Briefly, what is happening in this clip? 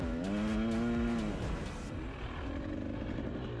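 A Husqvarna TE300 two-stroke enduro motorcycle engine revving up and down repeatedly as it is ridden along a sandy trail.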